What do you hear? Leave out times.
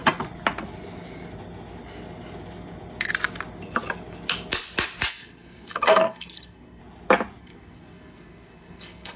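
Sharp metallic clinks and knocks of a steel ring-reducing die and arbor press being worked on a copper coin ring.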